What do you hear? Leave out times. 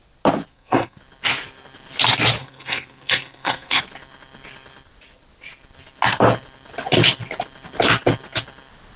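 Irregular short knocks and taps of handling as a clay relief plaque is moved about and set down on a table.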